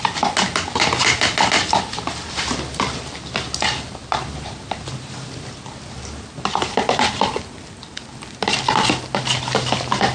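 Plastic spoon clicking and scraping against a plastic tub in irregular clusters of quick taps, as baking powder is stirred into green glue to thicken it into slime.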